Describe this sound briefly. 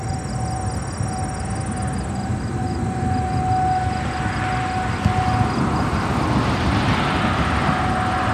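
Distant outdoor tornado warning siren sounding a faint steady tone during its monthly test.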